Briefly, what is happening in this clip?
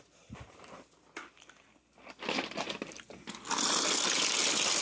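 Stovetop cooking sounds: pots, pans and utensils knocking and clinking.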